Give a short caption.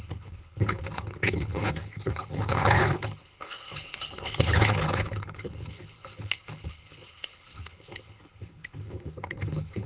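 Paintball-game action heard from a camera mounted on the gun.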